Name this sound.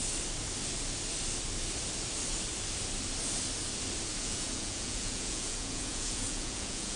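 spray gun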